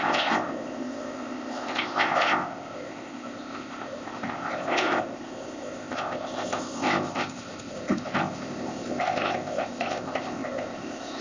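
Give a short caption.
Komatsu PC200 hydraulic excavator at work: its diesel engine runs steadily under hydraulic load while the bucket digs and scrapes through soil, rock and rubbish, giving repeated irregular knocks and clatter.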